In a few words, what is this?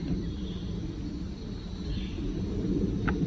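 outdoor ambience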